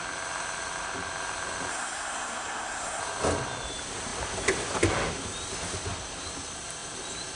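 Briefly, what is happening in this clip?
Hushed whispering between hunters.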